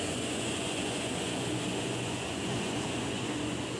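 Electric locomotive moving along the track with a coach coupled to it: a steady running noise with a faint steady hum under it.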